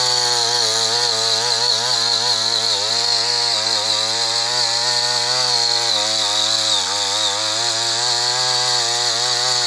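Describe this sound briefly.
Ching Yee CY50M-AJT52 mini tiller's 52cc two-stroke engine running under load as its rotary tines dig through soil and stubble. The engine note wavers as the tines bite.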